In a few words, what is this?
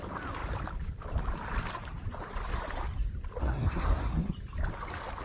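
wading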